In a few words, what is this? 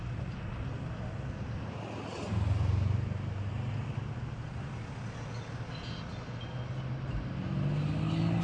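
tuk tuk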